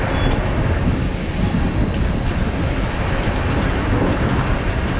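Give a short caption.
Carnival ride ambience: a steady low mechanical hum and drone of running ride machinery, with indistinct voices in the background.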